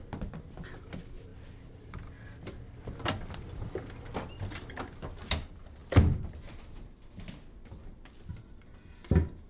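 A house front door being handled and shut, with a few sharp knocks and thumps; the loudest thump comes about six seconds in, and another comes near the end.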